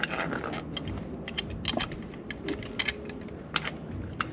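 Irregular light metallic clicks and scrapes as an Accel Performance ignition coil and its mounting bolt are fitted by hand into the coil's bracket.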